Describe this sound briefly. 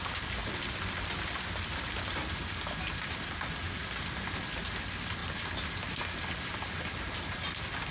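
Steady rain falling, with scattered sharper ticks of individual drops.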